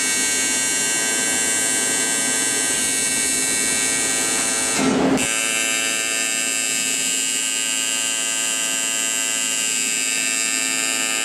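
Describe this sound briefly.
AC TIG welding arc on aluminum plate, a steady electric buzz with many even overtones as the arc is held on a small puddle from an inverter TIG machine under foot-pedal control.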